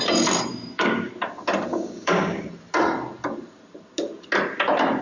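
A hammer striking metal: about a dozen sharp blows at an uneven pace, roughly two a second, each ringing briefly.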